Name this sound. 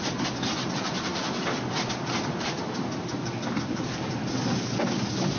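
shavings bedding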